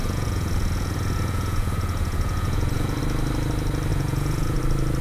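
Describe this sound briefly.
Motorcycle engine running at low speed in slow traffic.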